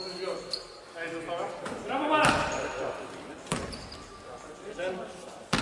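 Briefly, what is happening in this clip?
Live court sound of an indoor basketball game: a basketball bouncing on a wooden floor, with sneakers squeaking in short high squeaks and players calling out indistinctly, echoing in a large sports hall.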